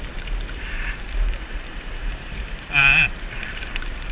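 Steady low rumble of wind buffeting the microphone of a camera on a moving bicycle on a wet road. About three seconds in, a person gives one short wavering vocal sound.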